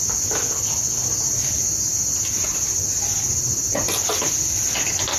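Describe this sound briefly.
Steady, faint high-pitched chirring of crickets.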